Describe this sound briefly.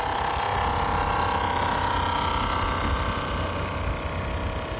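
Radio-controlled model of the Orca fishing boat under way.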